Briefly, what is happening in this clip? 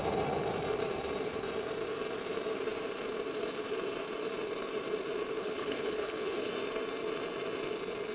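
Shielded metal arc (stick) welding with an E6010 electrode, run at about 75 amps on an ESAB Renegade: a continuous crackling arc as the root pass is laid into 4-inch schedule 40 steel pipe.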